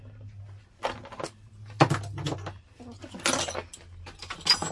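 Metal engine parts of a Yamaha PW80 crankcase being handled on a bench: a few short metallic clinks and rattles, with a longer scraping rattle about three seconds in.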